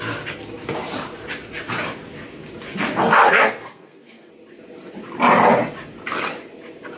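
Dogs play-fighting, a husky puppy and a larger dog wrestling, with scuffling throughout and two loud play barks about 2.9 and 5.5 seconds in.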